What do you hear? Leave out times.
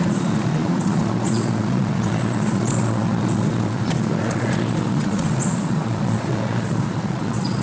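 Raccoons' paws and claws pattering and scuffing on a tile floor, with light knocks as they handle a small pumpkin.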